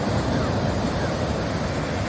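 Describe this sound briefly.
Ocean surf breaking and washing up a sandy beach.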